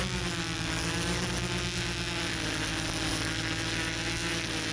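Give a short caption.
STIHL FS 131 R string trimmer's four-stroke 4-MIX engine running at high throttle while the spinning line cuts grass along a concrete edge.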